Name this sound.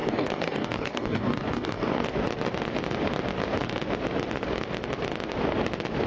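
fireworks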